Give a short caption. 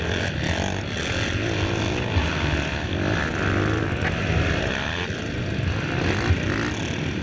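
A youth race quad's engine revving up and down with the throttle, heard from on board, over constant rattling and knocks from the rough trail. The engine pitch rises and falls over and over.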